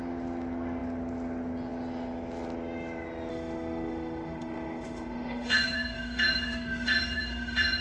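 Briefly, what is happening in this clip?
GO Transit commuter train pulling out.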